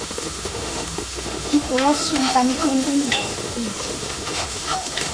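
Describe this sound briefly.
Chopped garlic sizzling in oil in a stainless-steel frying pan, stirred with a wooden spoon that taps and scrapes against the pan.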